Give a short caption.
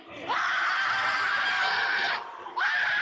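A spectator in a gym gives two long, loud, high-pitched screams.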